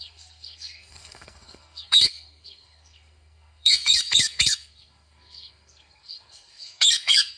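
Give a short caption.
Indian ringneck parakeet calling: loud, sharp calls at intervals, some in quick clusters of three or four, with softer chirping between them.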